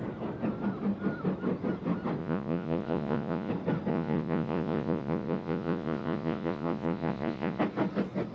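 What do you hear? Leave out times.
Ivatt Class 2 2-6-0 steam locomotive working a passenger train, its exhaust beating in a steady quick rhythm.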